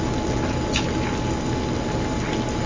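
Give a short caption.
Sukiyaki simmering in a pan on a portable gas stove, a steady low bubbling, with a couple of faint clicks as she eats.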